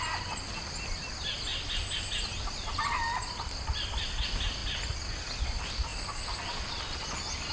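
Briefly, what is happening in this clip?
Outdoor ambience of a steady, high-pitched insect drone.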